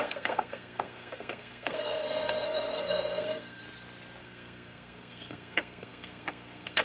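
A telephone bell ringing twice. Each ring lasts about two seconds with a rapid rattle, and the first is already sounding at the start. A few faint clicks follow.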